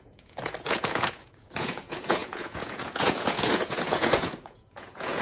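Plastic pretzel bags crinkling as they are handled and pushed down into a woven wicker basket. The rustling comes in irregular bursts with short pauses.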